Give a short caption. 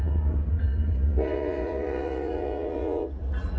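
Freight train passing a grade crossing.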